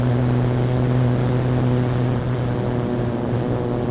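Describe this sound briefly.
Motor and propeller of an ASW28 model glider running at a steady pitch, heard from the onboard camera over wind rushing past the microphone.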